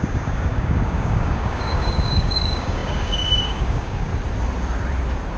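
City traffic heard on the move: a steady low rumble of road and wind noise, with two short high-pitched squeals, the second lower than the first, about one and a half and three seconds in.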